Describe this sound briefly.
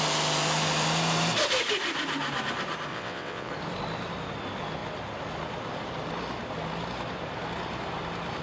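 Turbocharged International pulling tractor's 466-cubic-inch diesel running at full throttle under load as it pulls the sled, its note wavering.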